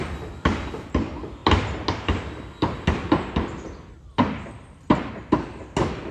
Soundscapes > Urban
Roofing Work in the Forest
Walking in the woods a group of roofers interrupted my thoughts. The reflections from the surrounding trees give this recording depth. Self Recorded on a Pixel 10 Pro